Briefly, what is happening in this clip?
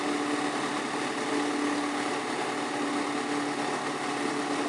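Tractor engine running steadily.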